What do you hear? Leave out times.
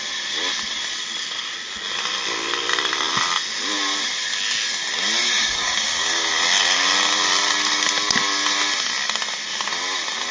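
1955 Maico's two-stroke engine racing under load, its pitch climbing and dropping again and again as the rider accelerates and shifts, over a steady high hiss.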